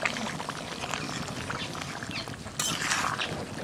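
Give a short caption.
Duck curry bubbling in a metal karai while a ladle stirs through it, with small clicks and scrapes throughout.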